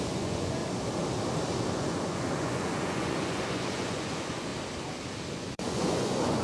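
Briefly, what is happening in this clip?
Ocean waves breaking in shorebreak and surf washing in, a steady rushing that swells as waves crash, with the sound jumping abruptly several times where separate clips are cut together.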